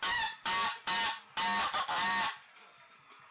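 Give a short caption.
White Sebastopol goose honking loudly at close range: a quick run of about seven harsh honks.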